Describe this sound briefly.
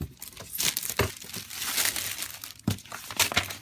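Close handling noise: irregular crinkles, rustles and sharp knocks as things are moved and handled right at the microphone.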